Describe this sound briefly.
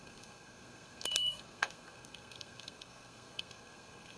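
A budgerigar knocking a small metal bell toy, which clinks and rings briefly. There are a few separate strikes.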